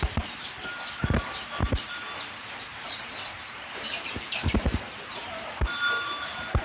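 Cattle shifting about in a wooden-railed stall, giving about ten sharp knocks and clanks, some in quick pairs, a few with a short metallic ring. Birds chirp steadily in the background.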